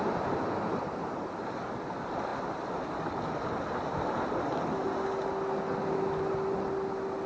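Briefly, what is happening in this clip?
Ocean surf washing against jetty rocks with wind, a steady even rush.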